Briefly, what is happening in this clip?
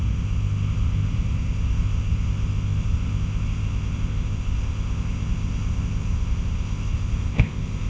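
An electrofishing boat's engine running with a steady low drone, its pitch shifting a little a few times.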